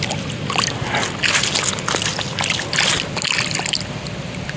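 Soft, irregular little splashes and sloshing in shallow water, a handful in a few seconds, as an escaped bluegill flaps at the water's edge and swims off.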